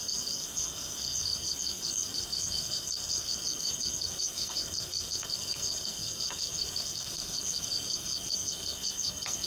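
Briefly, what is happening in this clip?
Night insects chorusing.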